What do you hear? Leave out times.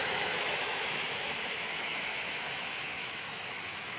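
Loud, steady rushing rumble of a passing vehicle.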